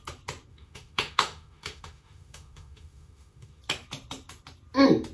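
Fingertips and palms patting and tapping the skin of the face, giving quick light slaps in irregular flurries. A short falling hum from the person comes a little after four and a half seconds in.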